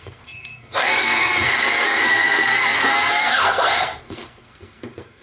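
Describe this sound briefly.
Cordless drill with a 3/16-inch bit drilling pilot holes into the floor.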